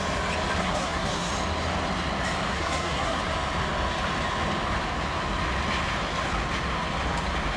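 Freight train of loaded hopper wagons hauled by a Class 66 diesel locomotive rolling past, a steady rumble of wheels on the rails.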